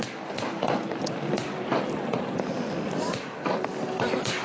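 Fireworks display: aerial shells bursting in an irregular series of about a dozen sharp bangs.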